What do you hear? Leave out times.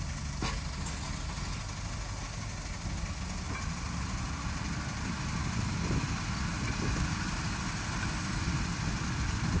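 Diesel engines of an excavator and a dump truck running with a steady low rumble while the excavator loads soil into the truck's steel bed.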